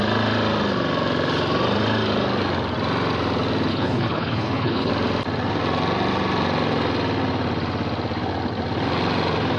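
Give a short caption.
Single-cylinder 250 cc Yamaha trail motorcycle engine running under a rider on a rough dirt track.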